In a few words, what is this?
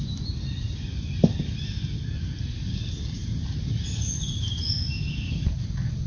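ambience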